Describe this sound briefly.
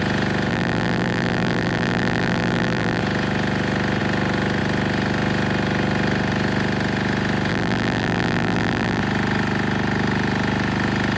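Denyo DA-2405 diesel generator running steadily under about 1.2 kW of electric heater load, while its fuel feed is being switched over from plain diesel to a 20% water-in-diesel emulsion fuel.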